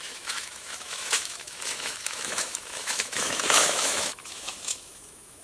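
Leaves and twigs rustling and crackling as fallen ambarella fruit are gathered by hand from leafy forest ground. The rustling is loudest about three and a half seconds in, then dies away.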